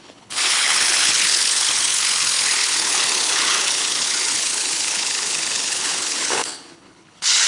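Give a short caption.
Gravity-feed airbrush hissing steadily as it sprays thinned weathering paint.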